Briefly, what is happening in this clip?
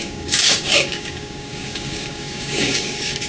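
Kitchen knife slicing through green onion stalks on a thin plastic cutting mat.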